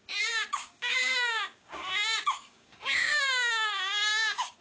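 Newborn baby crying while being swaddled: three short wails, then a longer one of about a second and a half about three seconds in, with another starting at the end.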